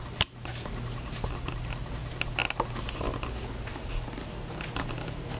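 Handling noise from a handheld camcorder carried through the rooms: a steady low hum with scattered light taps and clicks, and one sharp click about half a second in.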